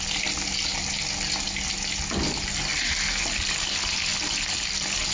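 Whole pindang fish frying in hot oil in a metal wok: a steady sizzle that grows louder about two and a half seconds in, with a spatula knocking once as it turns the fish.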